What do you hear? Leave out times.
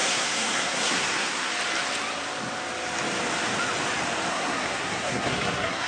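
Sea water rushing and splashing with wind buffeting the microphone, over a faint steady motorboat engine hum.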